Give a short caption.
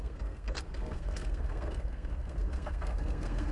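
Steady low rumble of a vehicle driving on a gravel dirt road, heard inside the cabin: engine and tyres on loose gravel, with a few sharp clicks and rattles.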